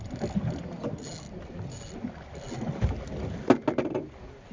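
Wind and water noise aboard a small fishing boat at sea, with a few sharp knocks on board, the loudest near the end.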